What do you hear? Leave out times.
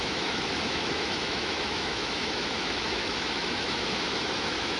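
Shallow river running fast over rocks and through small rapids: a steady, even rush and babble of water.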